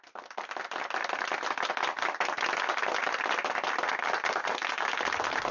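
Audience applauding: dense clapping from many hands that fades in over the first second and then holds steady.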